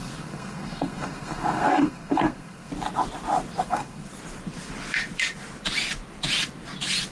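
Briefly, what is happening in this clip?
A wide bristle paintbrush sweeping across a scratch-art page in several short strokes, brushing off the scratched-away black coating.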